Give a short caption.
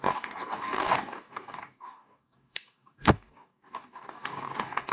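Plastic mailer bag crinkling and rustling in irregular bursts as it is cut open with scissors and handled.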